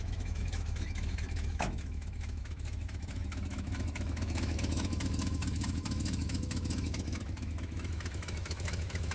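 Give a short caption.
1975 Chevrolet C65 truck engine starting up and running at a steady idle with a deep, even hum.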